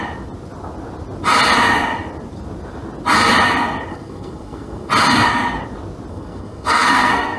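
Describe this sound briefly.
Bhastrika (bellows breath) pranayama.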